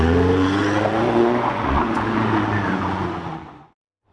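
McLaren 720S's twin-turbo V8 driving past, its engine note rising in pitch as it pulls away and then dying down. The sound fades out completely near the end.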